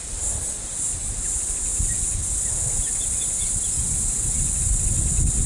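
A steady, high insect drone of summer bush insects, over low churning water sloshing around the half-submerged camera housing.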